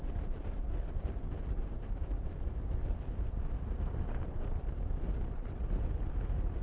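Wind buffeting the microphone of a motorcycle riding at highway speed, a steady low rumble mixed with the bike's running noise.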